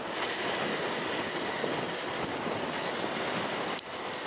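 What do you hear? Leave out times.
Vehicle driving on an open road.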